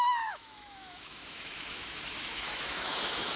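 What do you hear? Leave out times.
Fountain jet shooting water up and splashing back into the pond.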